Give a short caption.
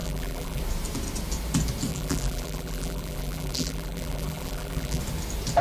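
Typing on a computer keyboard: irregular, scattered keystrokes.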